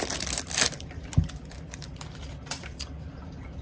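Clear plastic wrap crinkling as it is pulled off a stack of trading cards, stopping after about a second. Then a few light clicks and taps of the cards being handled, with a soft thump a little later.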